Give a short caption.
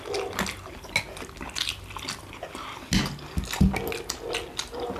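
Chopsticks and a spoon clicking and scraping against steel plates and bowls in scattered, irregular taps, amid eating noises of chewing and slurping soupy jhol momos.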